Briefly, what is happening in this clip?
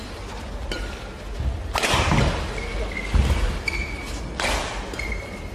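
Badminton rackets hitting a shuttlecock back and forth in a rally.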